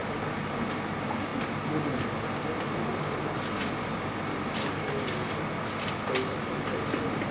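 Steady hum and hiss of room tone, with faint voices and a few light clicks.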